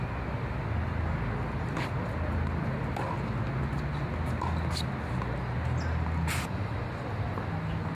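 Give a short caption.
Tennis ball being struck by a racquet and bouncing on a hard court.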